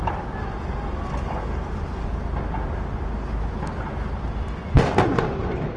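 A cannon aboard the Götheborg fires one very loud bang about four and a half seconds in, followed by a rumbling, echoing tail that fades over the next second or so. Wind buffets the microphone before the shot.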